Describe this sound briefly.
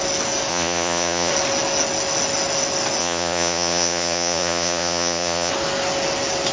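Semi-automatic carton folder-gluer running steadily: an even mechanical whir from its motor, belts and rollers, with one steady tone held throughout.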